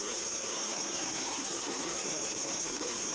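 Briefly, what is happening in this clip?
Small rocky mountain stream rushing steadily through a riffle.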